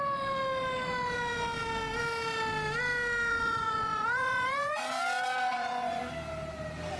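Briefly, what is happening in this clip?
Fire engine siren wailing while the truck runs on its call.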